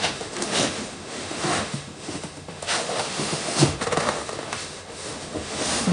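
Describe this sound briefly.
Cardboard box rustling and scraping as a toddler shifts and handles things inside it, with irregular small knocks.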